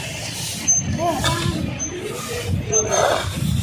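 Stick and grass hand brooms scraping and sweeping dust and litter across a paved road, with people's voices in the background.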